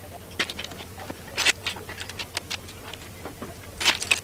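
Plastic Lego bricks clicking and rattling as loose pieces are picked up and pressed together by hand: faint, scattered small clicks, with short flurries about one and a half seconds in and near the end.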